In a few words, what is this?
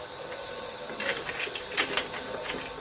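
plastic parts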